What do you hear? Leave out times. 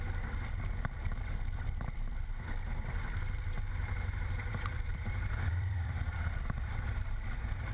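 Off-road vehicle engine running at a steady, wavering drone while driving, mixed with tyre and wind noise.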